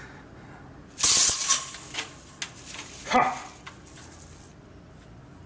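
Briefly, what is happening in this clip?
Venetian blind slats rattling and clattering as a bundle of dry straws is pushed against and through them.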